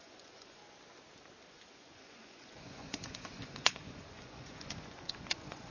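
Irregular sharp crackles and pops over a steady hiss; the hiss gets louder and the crackles come thicker about two and a half seconds in, with one louder pop about a second after that.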